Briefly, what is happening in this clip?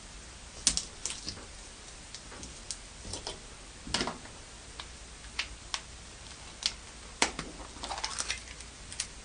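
Slime being squeezed, stretched and pressed by hand, giving faint, irregular clicks and small crackling pops, well over a dozen scattered through.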